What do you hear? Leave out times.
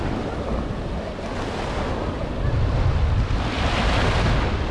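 Small ocean waves breaking and washing up the sand at the water's edge in repeated surges, with wind buffeting the microphone in a steady low rumble.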